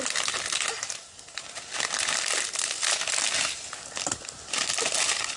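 Plastic instant-noodle packet crinkling and rustling in the hands in several bursts as the noodle block is pulled out of it.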